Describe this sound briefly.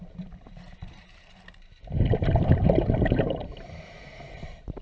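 Scuba diver breathing underwater through a regulator.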